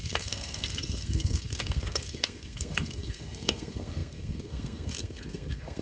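Curry leaves crackling and spitting in hot coconut oil in an aluminium pot, scattered sharp pops over a steady low rumble, as the leaves are torn in by hand for tempering.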